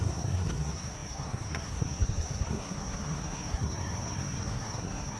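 Insects, crickets or similar, shrilling steadily at one high pitch, over a low rumble and a few faint clicks.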